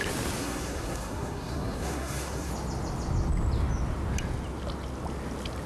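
Outdoor lakeside ambience: a steady low rumble of wind on the microphone with gently moving water around a wading angler, swelling briefly about halfway through, and a few faint high ticks.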